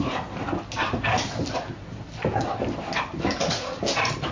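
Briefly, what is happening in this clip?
Two dogs play-fighting.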